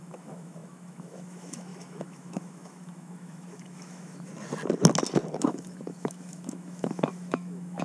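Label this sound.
fish splash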